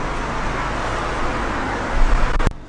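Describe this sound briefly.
Street traffic noise with a heavy low rumble.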